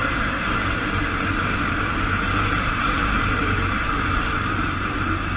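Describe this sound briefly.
Single-cylinder Briggs & Stratton engine of an SAE Baja off-road buggy, heard from the driver's seat, running hard over a dirt course, its pitch rising and falling with the throttle.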